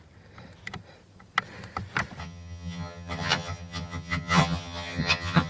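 Irregular soft clicks, knocks and rustles of a phone being handled against a truck's cloth seat, growing busier and louder toward the end.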